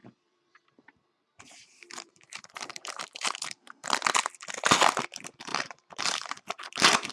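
A trading card pack wrapper being torn open and crumpled by hand: a run of crinkling and tearing that lasts several seconds.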